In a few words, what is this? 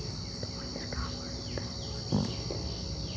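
turkey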